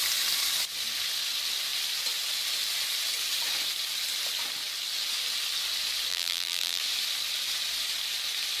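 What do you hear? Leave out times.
Chunks of Egyptian sausage (sogoq) frying in hot olive oil in a stainless steel pot: a steady, loud sizzle.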